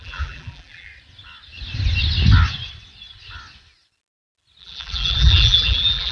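Outdoor ambience of scattered bird chirps over a low rumbling noise. It drops out into a second of silence a little after halfway, then returns with a steady high whine over low noise.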